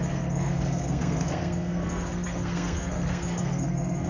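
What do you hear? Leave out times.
Inside a city transit bus: the engine and drivetrain running with a steady low hum.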